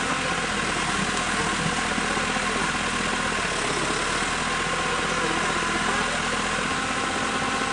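Backhoe loader's diesel engine idling steadily.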